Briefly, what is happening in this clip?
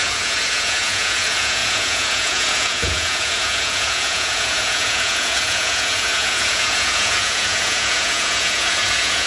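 Hot water from a kitchen faucet's multi-stream spray head pouring steadily into a stainless steel sink basin and down the drain, flushing grease from a clogged drain pipe.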